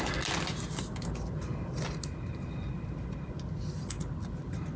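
Trading cards being handled: a few short slides and clicks in the first second, then a couple of faint ticks, over a low steady hum.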